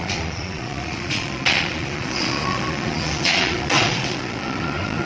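Several short, sharp clicks and snaps from blood-draw equipment being handled at the patient's arm, the loudest three about one and a half, three and a half and four seconds in, over a steady low hum.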